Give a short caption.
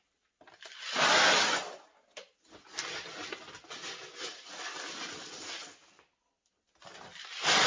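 Scoops of dry goods poured from a stainless steel scooper into a Mylar bag lining a plastic bucket.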